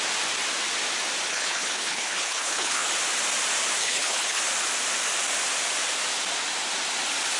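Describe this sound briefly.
Albion Falls, a stepped cascade waterfall, rushing steadily as water tumbles down over the rock ledges.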